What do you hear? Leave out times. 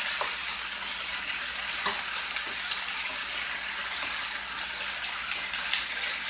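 Browned beef short ribs with onions and green pepper sizzling steadily in a hot skillet, with a few light clicks of a utensil against the pan as the meat is turned.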